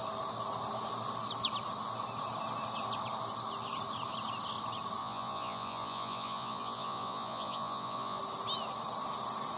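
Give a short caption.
Scattered short chirps of American goldfinches calling at the feeders, some in quick runs of two or three, over a steady high drone of insects.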